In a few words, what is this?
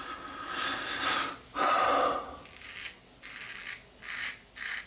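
safety razor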